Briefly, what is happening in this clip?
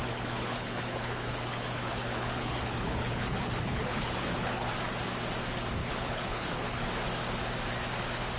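A steady low engine hum over wind and water noise.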